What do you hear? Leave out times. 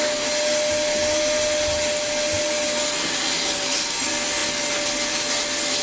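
Shop vacuum running steadily with a constant whine, its hose nozzle sucking sanding dust off a carved wooden plaque.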